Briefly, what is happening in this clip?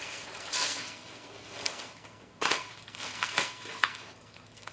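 Unpacking noise.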